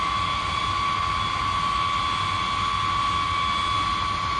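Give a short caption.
B-52 bomber's eight TF33 turbofan jet engines running with a steady high whine over a rushing roar.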